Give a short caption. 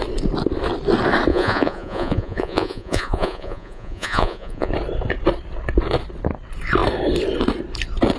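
Close-miked crunching and chewing of crushed ice coated in matcha and milk powder, eaten by the spoonful: a dense, continuous crackle of ice breaking between the teeth.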